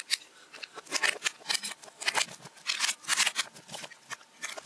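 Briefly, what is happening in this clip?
Hand tools being lifted one by one out of a nailed pine box: a scatter of light clicks, clinks and wooden knocks as metal and wooden handles touch the box.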